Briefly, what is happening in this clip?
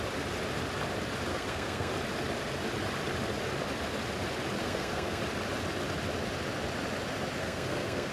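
Steady rush of creek water spilling over boulders into a deep pool.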